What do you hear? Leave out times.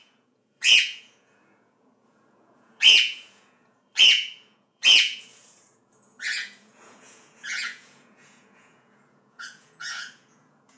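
Cockatiel calling.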